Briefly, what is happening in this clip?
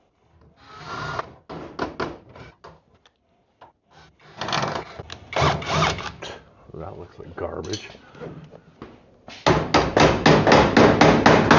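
Metalwork on a steel running board: scattered short knocks and tool handling.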